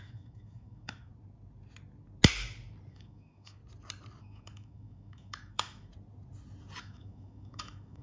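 Hinged plastic flip-top lid on a drinking-bottle cap being worked open and shut. One sharp plastic snap about two and a half seconds in is the loudest, with a clear click near six seconds and lighter clicks and taps of hands on the plastic in between.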